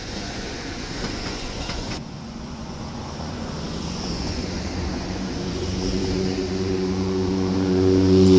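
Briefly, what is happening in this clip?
Electric commuter train passing close by, its wheels clicking over rail joints and points.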